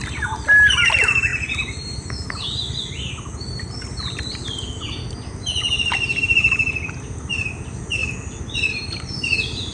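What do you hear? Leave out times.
Birds calling.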